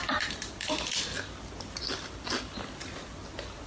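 Biting into and chewing a crisp close up: a quick run of sharp crunches in the first second and a half, then a couple more, fading out a little past halfway.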